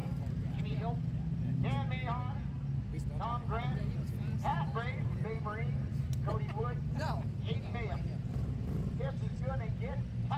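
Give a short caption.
Several side-by-side UTV engines running at a steady low idle, one constant drone with no revving, under people talking nearby.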